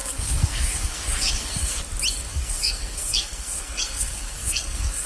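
Insects making a high, pulsing buzz, with about six short rising chirps coming roughly every two-thirds of a second from about one and a half seconds in, over a low rumble.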